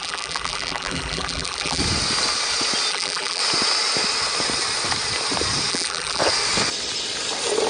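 Home-built LEGO Technic RC truck driving over loose rocky, sandy ground: its small electric drive motors whine steadily while gravel clicks and crunches under the tyres. The sound drops away abruptly near the end.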